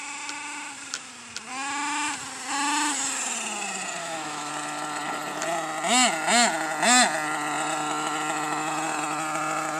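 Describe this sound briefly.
Small nitro RC truck engine idling.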